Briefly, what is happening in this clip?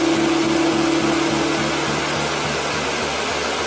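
Steady broad hiss like white noise.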